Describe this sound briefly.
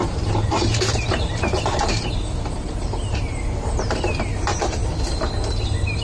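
Birds chirping in short falling notes and quick clusters, over a faint steady low background hum.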